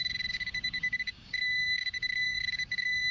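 Garrett Pro-Pointer pinpointer sounding its steady, high-pitched alert tone while held in the dug hole, the sign that it is on a metal target. The tone cuts out briefly about a second in, flickers in and out for a moment, and drops out again near the end as the probe moves off and back onto the target.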